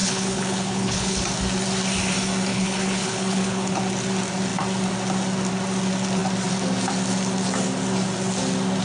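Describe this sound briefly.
Ripe plantain slices frying in butter in a nonstick pan, sizzling steadily. A spatula scrapes and taps against the pan as the slices are turned.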